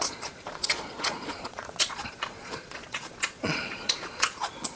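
A person chewing food close to the microphone: irregular wet smacks and clicks from the mouth, a few per second.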